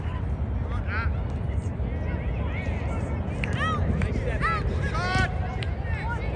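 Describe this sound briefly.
Scattered shouts and calls from players and people on the sideline of a youth soccer game, over a steady low rumble.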